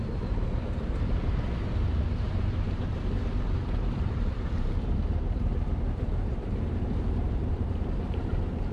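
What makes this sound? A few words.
boat engine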